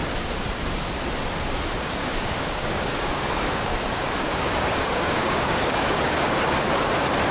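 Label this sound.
waterfall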